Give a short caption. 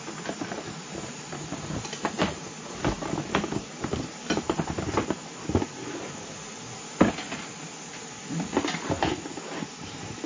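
Long clear plastic hose extensions for a cavity-wax spray gun being pulled from a cardboard box and uncoiled, with irregular clicks, knocks and rustling as the tubing and its fittings are handled, over a faint steady hiss.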